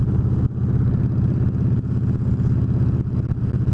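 Victory Jackpot's V-twin engine running steadily as the motorcycle cruises along the road.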